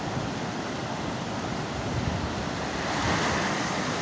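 Debris-laden flash-flood water rushing down a street: a steady rushing noise that grows a little louder about two and a half seconds in.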